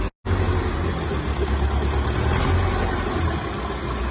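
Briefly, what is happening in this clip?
Diesel engine of an old wheel loader with forks running steadily, working a heavy load, with a few swells in engine speed.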